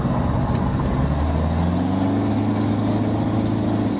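Toyota Innova's 2KD four-cylinder turbodiesel, fitted with an upgraded turbo, pulling under acceleration and heard from inside the cabin. A steady engine note is joined about one and a half seconds in by a rising note, which drops away near the end as the throttle eases.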